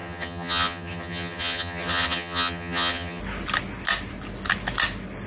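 A Daiwa spinning reel being worked by hand, giving a string of irregular mechanical clicks and short bursts of rapid ratcheting ticks. A couple of sharper clicks come near the end.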